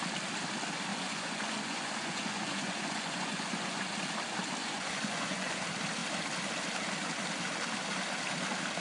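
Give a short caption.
Small stream running and splashing over rocks and a little drop, a steady rushing of water.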